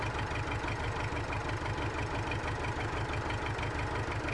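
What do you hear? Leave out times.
MTZ-82 tractor's D-240 four-cylinder diesel idling steadily with a fast, even beat, just started after its piston group was replaced.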